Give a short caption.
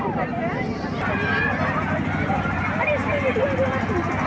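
Crowd hubbub: many people talking and calling out at once, a dense babble of overlapping voices, over a steady low hum.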